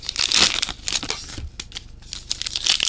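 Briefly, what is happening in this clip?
Trading card blaster boxes and their packs being torn open by hand.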